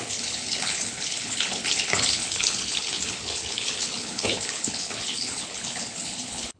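Chili chicken sauce bubbling and sizzling in the pan, a dense, steady crackle of small pops that cuts off suddenly near the end.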